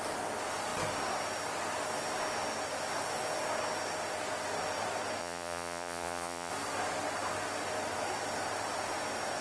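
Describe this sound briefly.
Vacuum cleaner running steadily: an even rushing of air with a steady motor whine, broken by a few brief clicks.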